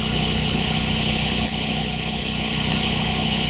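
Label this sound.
engine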